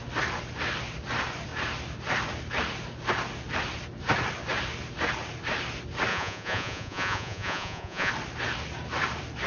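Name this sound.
battle rope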